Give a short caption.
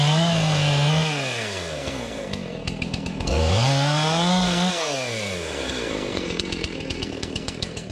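Husqvarna two-stroke chainsaw idling steadily.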